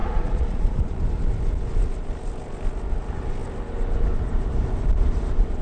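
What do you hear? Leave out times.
Cessna 208B Grand Caravan's PT6A turboprop engine and propeller at takeoff power, accelerating down the runway and lifting off.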